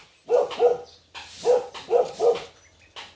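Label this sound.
dog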